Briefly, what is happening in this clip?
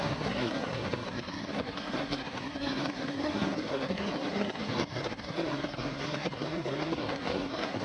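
City bus heard from inside the passenger cabin while moving: steady engine and road noise with small rattles, and a faint whine that slowly rises and falls in pitch as the bus speeds up and slows down.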